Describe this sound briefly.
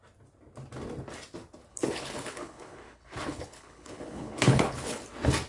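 A parcel being opened by hand: irregular scraping and rustling of the packaging, with a few sharp knocks.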